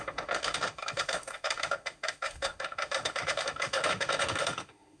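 Rapid, irregular clicking and rattling of small metal parts being worked by hand on an air rifle's trigger mechanism, stopping shortly before the end.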